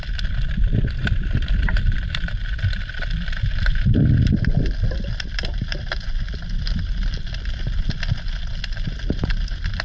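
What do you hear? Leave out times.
Underwater ambience picked up through a camera housing: a steady crackle of fine clicks over muffled low rumbling, with dull thuds and swells from water movement and handling a few times.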